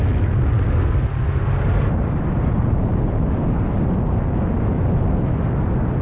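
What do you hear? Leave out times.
Steady rushing wind and propeller noise of a foamboard RC plane in flight, picked up by a camera mounted on the plane.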